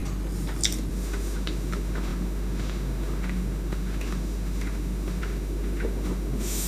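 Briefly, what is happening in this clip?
A man quietly chewing a mouthful of soft stuffed sweet potato, with a few light clicks of a metal fork against the plate.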